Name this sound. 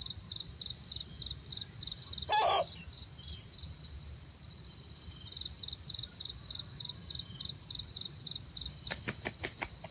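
insect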